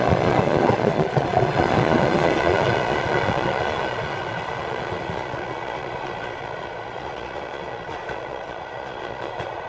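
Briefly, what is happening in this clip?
DR1A diesel multiple unit approaching and passing at speed, its engine running and wheels clicking over the rail joints.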